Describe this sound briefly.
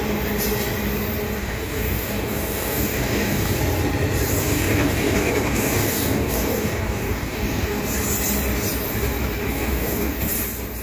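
Double-stack container train's loaded well cars rolling past close by, a steady rumble and clatter of steel wheels on rail with a thin squeal from the wheels.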